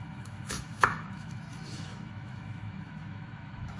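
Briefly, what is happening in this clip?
Chef's knife slicing an onion on a wooden chopping board: a few sharp knocks of the blade against the board.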